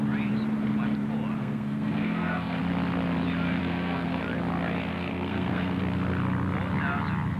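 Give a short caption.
Light aircraft's piston engine and propeller running steadily: a glider tow plane.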